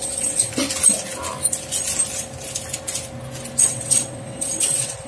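Small steel leather hole punches and snap-setter tools clicking and clinking lightly against each other as they are turned over in the hand, with a few sharp metal clicks, the loudest about a second in, over a faint steady hum.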